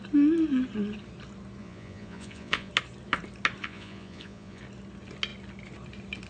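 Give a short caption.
Person eating with chopsticks.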